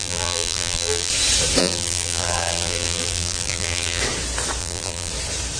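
A person eating catfish with a spoon, with chewing and mouth sounds close to the microphone. A few sharp clicks come through, the loudest about two seconds in.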